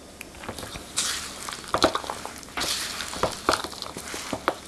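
A utensil stirring a stiff, dry pinto bean fritter mixture of mashed beans, cornmeal, peppers and onions in a mixing bowl: soft wet squishing and scraping with a few light clicks against the bowl.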